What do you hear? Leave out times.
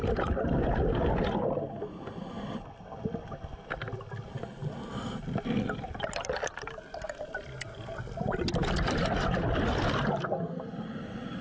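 Scuba diver breathing through a regulator underwater.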